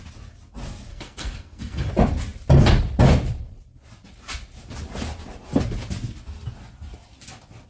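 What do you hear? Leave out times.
Irregular knocks, thumps and bangs as the foam-insulated partition panel of a VW Crafter's refrigerated cargo box is knocked loose and worked out by hand inside the bare metal van body.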